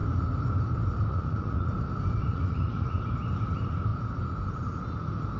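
Steady outdoor insect chorus: one unbroken drone held at a single pitch, over a low steady rumble. A few faint chirps come briefly about one and a half to two and a half seconds in.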